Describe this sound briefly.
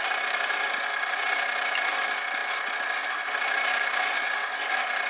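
Light clicks and rattles of the countersink bit being fitted in the drill chuck.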